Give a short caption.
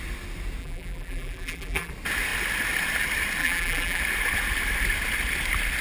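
Muddy floodwater spilling over a concrete curb and running across the flooded ground.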